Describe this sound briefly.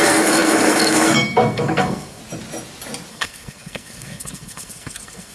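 Milling machine running a twist drill through a metal bracket: a loud, steady machine sound with a few held tones.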